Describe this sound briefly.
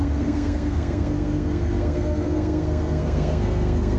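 Ikarus 415T trolleybus heard from inside the passenger cabin while moving: the electric traction motor whines, rising in pitch as the trolleybus gathers speed and falling again as it slows, over a steady rumble of road and body noise.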